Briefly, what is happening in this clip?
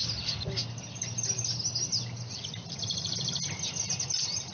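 Songbirds singing.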